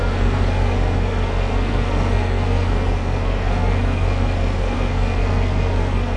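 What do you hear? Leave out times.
MBTA commuter rail diesel locomotive running close by with a steady low engine drone.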